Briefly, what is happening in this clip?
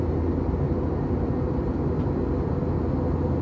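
Steady cabin noise of an Airbus A321 in flight, heard inside the cabin: an even roar of engines and rushing air with a low hum underneath that does not change.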